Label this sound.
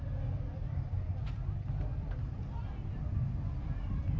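wind noise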